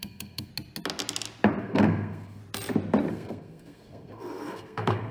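Pin punch being tapped to drive a trigger-group pin out of a Pardus pump-action shotgun's receiver: light metallic taps about five a second, then a quick flurry of taps about half a second in. A few heavier knocks and clunks with a short ring follow, around one and a half, two and a half and four and a half seconds in.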